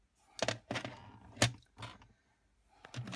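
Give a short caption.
Clear plastic box being opened and handled: two clusters of sharp plastic clicks and knocks.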